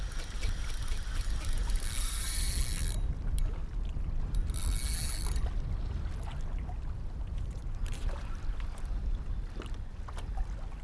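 Fishing reel drag buzzing out line twice, about two and about four and a half seconds in, for a second or so each time, as a hooked shark pulls against the bent rod. Underneath is a steady low rumble of wind on the microphone and water around the kayak.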